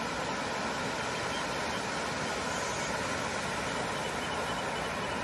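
Ocean surf: waves breaking offshore in a steady, even rush.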